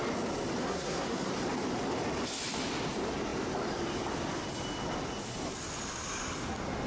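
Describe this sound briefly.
R62A New York City subway train running into the station past the platform: a steady rumble of steel wheels on rail, with clatter over the track, easing a little as it slows for its stop.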